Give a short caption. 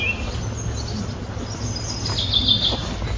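Birds singing.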